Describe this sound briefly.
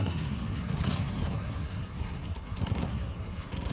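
Vintage Harley-Davidson V-twin motorcycle engines idling with a low, uneven rumble.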